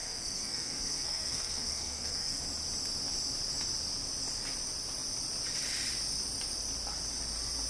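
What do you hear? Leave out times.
Steady high-pitched chorus of forest insects, droning without a break.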